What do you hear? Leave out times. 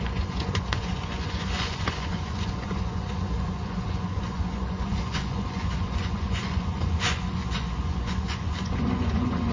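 Udon noodles cooking in a clay donabe pot: water bubbling at the boil while the noodles are stirred with wooden chopsticks, giving scattered taps and scrapes.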